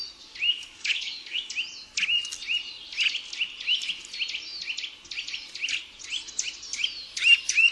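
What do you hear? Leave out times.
Eurasian nuthatch calling.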